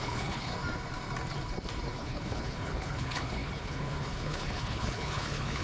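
Steady rumble of wind and road noise from riding in a small covered electric trike moving along a street, with a few light clicks and rattles.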